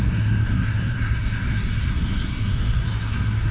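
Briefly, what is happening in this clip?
EMD diesel-electric locomotive engines running with a steady low rumble and hum.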